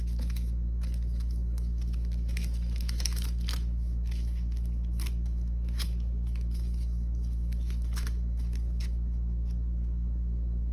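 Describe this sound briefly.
Clear plastic photocard sleeves and binder pocket pages rustling and crinkling as cards are shuffled and slid into the pockets: scattered short crackles and clicks.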